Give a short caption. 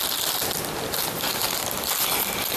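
Clear plastic bag crinkled and crumpled by hand in irregular crackling bursts.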